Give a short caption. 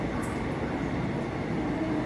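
Coaches of the 02102 Manmad–CSMT Superfast Express rolling past at steady speed: a continuous rumble of wheels on the rails, with a few brief faint high squeals.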